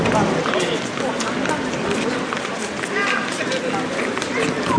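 Busy street sounds at a pedestrian crossing: the voices of passers-by talking and the patter of quick footsteps on the pavement, with one louder voice about four and a half seconds in.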